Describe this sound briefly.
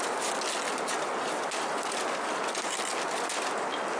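Light, irregular clicks and rustles of split bamboo strips being woven into a basket, over a steady hiss.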